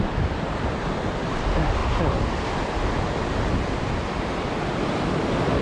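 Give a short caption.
Small ocean waves breaking and washing over shallow sand, with wind rumbling on the microphone.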